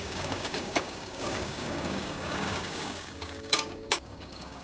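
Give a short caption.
Homemade electric lawn tractor driving with a front plow blade pushing gravel: the electric drive running, gravel crunching and scraping under the blade and tyres, with frequent clicks and rattles and a couple of sharp knocks.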